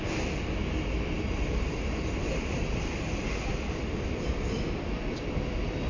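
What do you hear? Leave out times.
A Z 50000 Francilien electric multiple unit pulling out of the station and passing close by: a steady low rumble of the train running on the rails.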